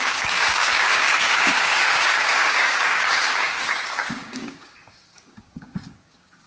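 Audience applauding: dense clapping that dies away about four seconds in, followed by a few small knocks and clicks.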